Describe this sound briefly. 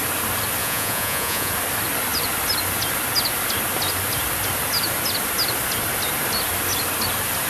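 Shallow stream flowing over flat rock, a steady rushing hiss, with a bird calling over it in repeated quick runs of short high chirps.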